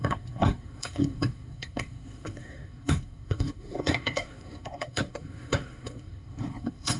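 A church key prying the lid off a small metal paint can, working around the rim: a run of sharp metal clicks and pops, the loudest about half a second in and again near the end as the lid comes free.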